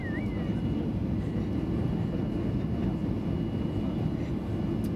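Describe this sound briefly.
Steady cabin rumble inside a Boeing 737-800 taxiing, from its CFM56 turbofan engines and rolling landing gear, with light clicks and rattles.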